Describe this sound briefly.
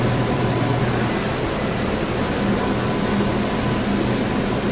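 SmartShop CNC router running: a steady loud roar with a low hum.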